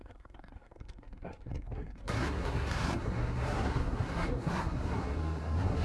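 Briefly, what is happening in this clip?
Two-stroke snowmobile engine running while riding.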